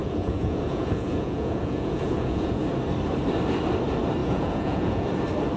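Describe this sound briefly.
New York City Subway Bombardier R142 train running, with a steady loud rumble of wheels on rail.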